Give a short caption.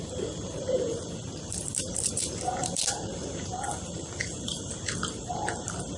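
In-shell peanuts being cracked open by hand and chewed.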